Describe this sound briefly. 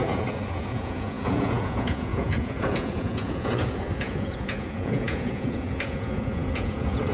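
Heavy diesel machinery at an earthworks site, dump trucks and an excavator, running with a steady low rumble and irregular sharp knocks and rattles throughout.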